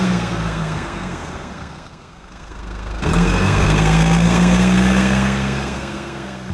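Car engine revving, fading away, then revving up again about three seconds in and slowly dying down.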